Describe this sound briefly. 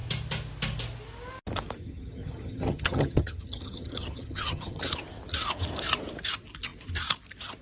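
Golden retriever puppy chewing, a run of irregular sharp crunches close to the microphone.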